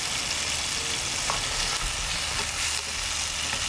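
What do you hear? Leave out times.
Tomatoes, onions and garlic sizzling in oil in a nonstick pan, stirred with a wooden spatula, with a few short clicks of the spatula against the pan.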